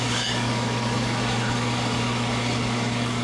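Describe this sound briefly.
Fireplace blower fan kit, twin blowers on a center-mounted ball-bearing motor, running at full speed: a steady low motor hum with a rush of moving air.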